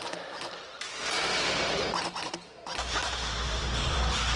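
Airsoft guns firing scattered single shots as sharp cracks, several in the first second and a few more between two and three seconds in. About three seconds in a steady low rumble sets in.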